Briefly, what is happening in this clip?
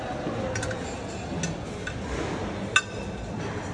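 Metal serving tongs clinking against buffet trays and a plate: a few light clicks.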